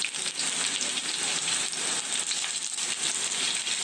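Hot oil sizzling and spattering in a stainless-steel kadhai as torn curry leaves are dropped into a tempering of mustard seeds, urad dal and green chillies: a dense, steady crackle of many small pops.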